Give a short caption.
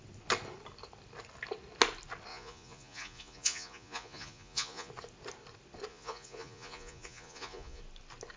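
Chewing and mouth sounds of egusi soup and rice eaten by hand, with many irregular sharp clicks and smacks.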